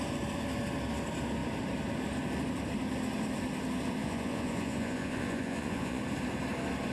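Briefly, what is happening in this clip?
Case IH 5130 Axial-Flow combine running while harvesting rye: a steady diesel engine and threshing-machinery drone with several steady whining tones, holding an even level throughout.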